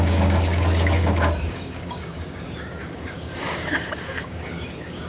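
Water running from a tap fed by a Shurflo 12V diaphragm water pump, with the pump humming steadily. About one and a half seconds in, the flow and the pump hum stop together as the tap is shut. A few faint small knocks follow.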